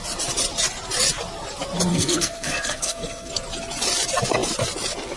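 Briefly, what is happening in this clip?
Painted steel being scraped and rubbed by hand, taking the paint down to bare metal for a good ground contact. The strokes are faint and scratchy.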